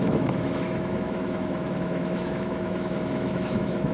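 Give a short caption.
Car engine idling, a steady hum heard inside the cabin, with a few louder bursts of bison hooves stepping on the asphalt close by.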